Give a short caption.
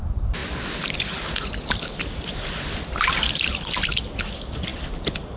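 Water scooped up by hand from a shallow pool and poured back, splashing and dripping.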